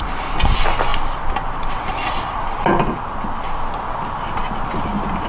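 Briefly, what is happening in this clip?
Scattered knocks, taps and rubbing as an aluminum rear diffuser panel is handled and fitted against a car's rear bumper.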